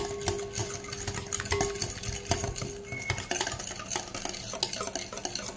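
Wire whisk beating cake batter in a glass bowl, the wires clicking and scraping against the glass in a quick, irregular rhythm.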